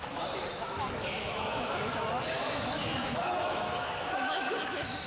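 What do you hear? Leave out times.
Indistinct voices talking and basketballs bouncing on a wooden court, echoing in a large sports hall.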